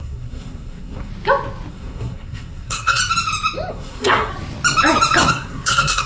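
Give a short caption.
Japanese Spitz puppy yapping in play.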